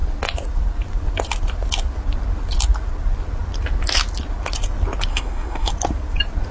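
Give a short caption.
A person chewing crunchy, flaky food.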